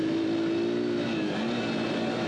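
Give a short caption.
Aveta Ranger Cub Cross 115's 115cc single-cylinder engine running under load, its pitch rising and falling again and again as the throttle is worked.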